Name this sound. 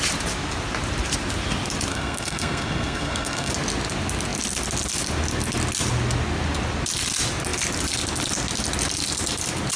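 candy wrapper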